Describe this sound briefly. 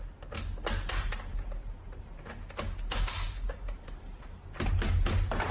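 A utility knife blade scraping and shaving the plastic housing of a Shark Rocket vacuum's floor head, in a string of irregular short scrapes, to round out a recessed screw hole.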